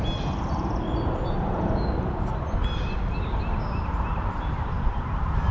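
Steady low rumble of wind on the microphone, with small birds giving a series of short, high chirps over the first half or so.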